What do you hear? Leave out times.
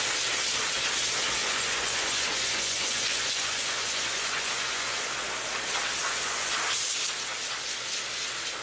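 High-velocity pet dryer blasting air through its hose onto a wet dog's coat.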